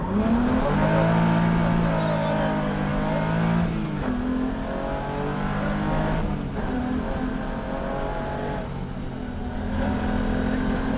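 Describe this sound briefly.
BMW 325i rally car's straight-six engine heard from inside the cabin, pulling hard with revs rising and falling and several brief dips where the driver changes gear.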